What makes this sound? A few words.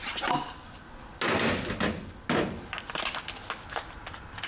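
scrubbing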